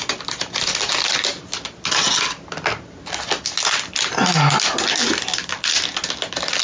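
Blind-box packaging crinkling and rustling as it is torn open and handled to get an enamel pin out, in irregular bursts with small clicks.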